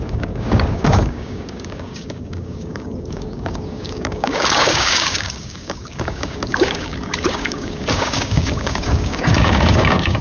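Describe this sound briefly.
Knocks and thumps on a fishing kayak.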